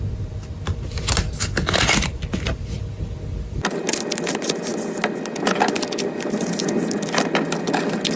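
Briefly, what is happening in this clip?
Photo cards and trading cards being slid into clear plastic card sleeves by hand.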